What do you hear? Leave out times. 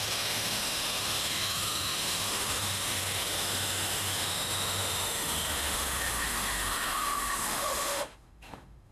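Portable circular saw running and cutting through quarter-inch luan plywood, trimming the base of a homemade straightedge guide.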